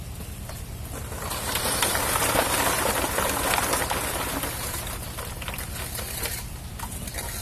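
Wet concrete scraped and scooped from a wheelbarrow into a bucket with a hand scoop, a gritty rasping that swells in the middle. Under it an engine idles with a steady low throb.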